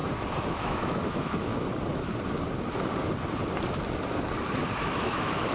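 Steady wind noise buffeting the microphone of an electric bike travelling at about 37 mph, a loud even rush heaviest in the low end.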